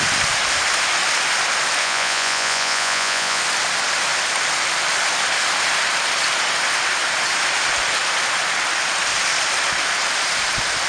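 Steady rushing of running water, as from a hill stream, with brief low gusts of wind on the microphone at the start and near the end.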